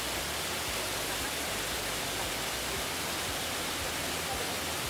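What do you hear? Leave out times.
Hot spring water from the yubatake's wooden channels cascading over rocks into a steaming pool: a steady, unbroken rush of falling water.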